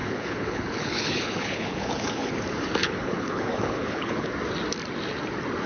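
Freestone river running fast over a gravel riffle: a steady rush of water, with a couple of faint ticks in the middle.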